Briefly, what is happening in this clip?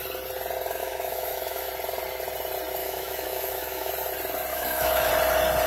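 Harbor Freight TailGator 700-watt portable generator's small two-stroke engine running steadily, with a constant engine tone.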